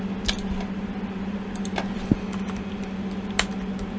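A handful of scattered clicks from a computer keyboard, spaced about a second apart, as numbers in a file are edited, over a steady low hum.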